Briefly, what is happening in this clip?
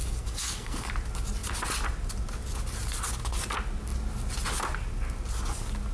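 Pages of a thick hardbound book being turned by hand one after another, each turn a short papery rustle or swish, coming irregularly.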